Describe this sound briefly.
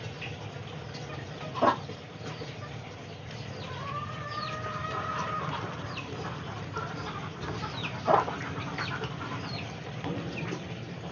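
Muscovy ducks in a pen.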